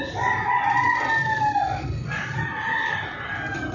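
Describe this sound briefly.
Rooster crowing again and again.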